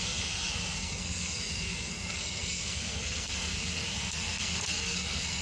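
Steady outdoor background hiss over a low rumble, with a few faint sharp clicks shortly after the middle.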